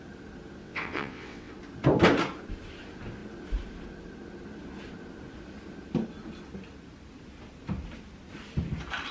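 Kitchen clatter of knocks and thuds, the loudest about two seconds in, as a milk jug is set down on the counter and a cupboard door is opened and shut. Near the end comes light clinking as a drink is stirred in a glass.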